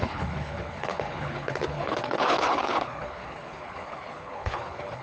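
Aerial fireworks going off: a few sharp bangs about a second in, then about a second of dense crackling, and one lone bang near the end.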